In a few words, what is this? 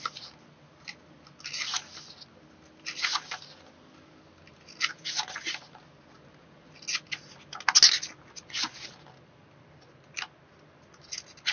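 page turning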